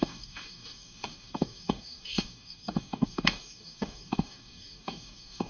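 Light, irregular taps and clicks, a few each second, some in quick pairs.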